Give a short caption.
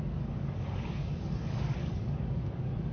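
Steady low rumble of a car's engine and tyres on the road, heard from inside the moving car. Brief whooshes of oncoming vehicles passing come several times.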